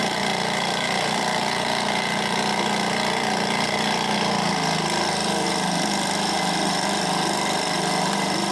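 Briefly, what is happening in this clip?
Small twin-cylinder Stirling engine running steadily, its pistons and linkages turning fast while it drives a small generator.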